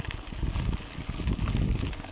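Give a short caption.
Wind buffeting the microphone in gusts, over the crackling crunch and rattle of bicycle tyres rolling along a gravel track.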